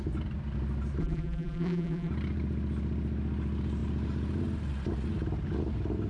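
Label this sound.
ATV engine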